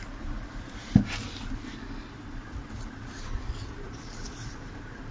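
Cardboard box being handled and opened by hand: scraping and rustling at the start, a single sharp knock a little under a second in, then faint scratches.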